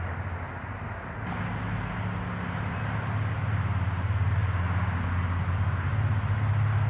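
Steady low engine hum of motor traffic, growing louder through the second half.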